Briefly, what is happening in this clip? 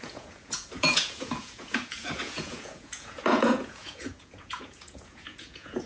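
Eating sounds at a table: soup slurped from spoons, chewing, and scattered light clinks of metal spoons and chopsticks against bowls.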